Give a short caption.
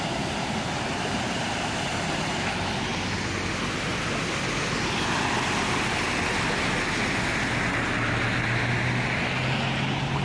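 Floodwater rushing steadily across a road, with a car driving through it.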